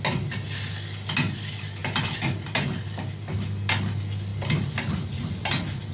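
A wooden spoon stirring and scraping in a small stainless-steel saucepan, with irregular knocks against the pan. Under it is a faint sizzle of onion and garlic sautéing in oil.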